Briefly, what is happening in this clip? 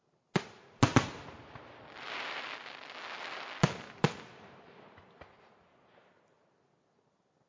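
Aerial firework shells bursting with sharp bangs in two volleys.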